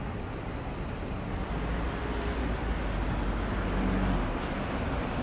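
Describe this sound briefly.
Street traffic running past.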